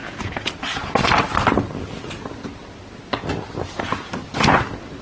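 Glossy pages of a theatre programme being turned and handled, a few short paper rustles and swishes, the loudest about one and a half seconds in and again about four and a half seconds in.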